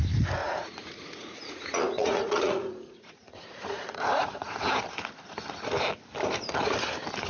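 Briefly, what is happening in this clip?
Rustling of a fabric tool bag being rummaged through, with the metal spanners inside clinking against each other in irregular clicks.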